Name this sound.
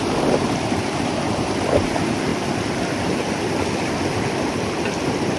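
rushing water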